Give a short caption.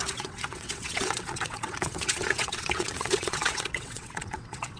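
Live pinfish splashing into a bucket of water as they are shaken out of a wire-mesh bait trap, with water trickling from the trap and irregular splashes and knocks throughout.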